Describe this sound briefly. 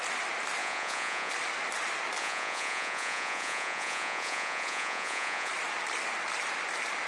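A large crowd of more than two thousand spectators applauding steadily and loudly in a sports hall.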